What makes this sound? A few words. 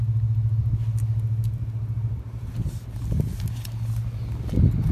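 rumble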